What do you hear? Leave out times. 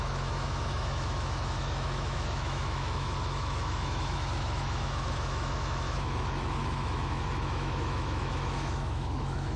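Riding lawn mower's small engine running steadily as the mower drives along, a low rumble with a thin steady whine over it.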